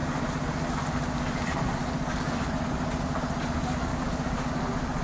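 An engine idling steadily, an even low hum with a fine regular pulse.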